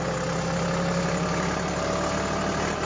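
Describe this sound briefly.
Deutz-Fahr Agrolux 45 4WD tractor's diesel engine running steadily under load while pulling a ridger through the soil. Its note dips a little.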